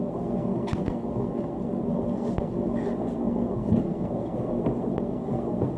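A fork clicking and scraping against a plate as French toast is cut and eaten, about five sharp clicks spread over a steady low background hum.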